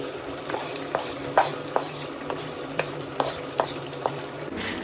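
Wooden spatula scraping and knocking against a metal karahi, about ten strokes, as hot oil with fried onion and garlic is scraped into a pot of curry. A steady sizzle runs underneath as the tempering (baghar) hits the curry.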